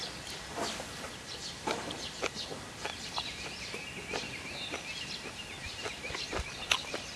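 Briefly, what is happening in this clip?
Chicken yakitori cooking over charcoal on a small shichirin grill, with scattered crackles and pops, and birds calling in the background.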